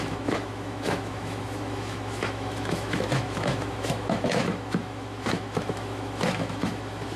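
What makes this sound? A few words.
vacuum cleaner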